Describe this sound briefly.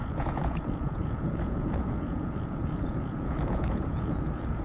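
Steady rush of wind on the microphone and tyre noise from a bicycle being ridden, with a few sharp knocks or rattles from the bike.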